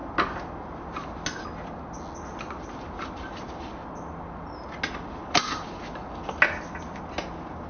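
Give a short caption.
Irregular light clicks and knocks of a screwdriver and hammer against the aircon condenser's pipe fitting and a sensor's plastic plug as it is pried to unplug it. A few short high squeaks come in between.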